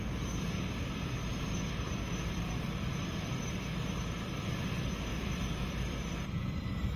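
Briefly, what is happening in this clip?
Gas turbine engines of an offshore turbine race boat running at low speed.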